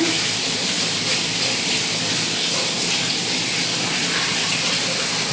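Kitchen faucet running steadily into a stainless steel sink, shut off suddenly near the end.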